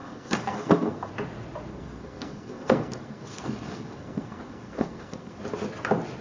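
Scattered light clicks, knocks and rubbing as a rubber upper radiator hose is worked by hand onto its fitting, with a spring clamp held in pliers close by. The clicks come at irregular moments, a few of them sharper.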